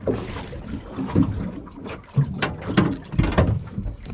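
Small aluminium boat rocking in swell: water slapping against the hull, with irregular knocks and rattles aboard.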